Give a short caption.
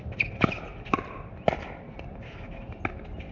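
Pickleball rally.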